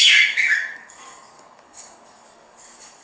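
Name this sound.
animal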